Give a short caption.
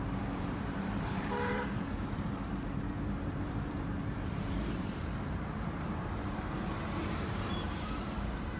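Steady engine and road noise inside a car moving through city traffic, with a vehicle horn honking.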